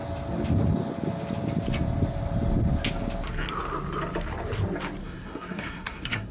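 Handling noise from a mast-climbing webbing ladder and rope, rustling with scattered sharp clicks, over a low wind rumble on the microphone. A steady hum in the first half cuts off abruptly about halfway.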